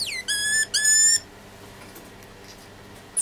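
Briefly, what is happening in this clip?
Cotton-top tamarin calling.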